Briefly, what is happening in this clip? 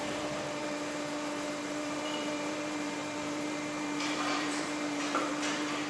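Suner Makine vertical baling press running, its hydraulic pump and electric motor making a steady hum while the pressing plate moves.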